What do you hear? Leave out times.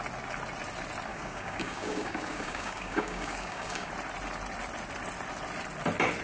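Pot of mung bean stew simmering while being stirred with a silicone spatula.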